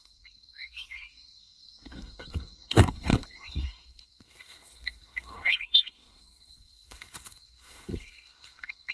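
Short, rising chirping calls of black-crested bulbuls, a few at a time, over a steady high hiss. A few heavy thumps and rustles of dry leaf litter, the loudest about three seconds in, come as the trapper reaches a net trap with a bulbul caught in it.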